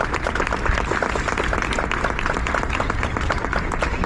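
Audience applauding, with many separate hand claps.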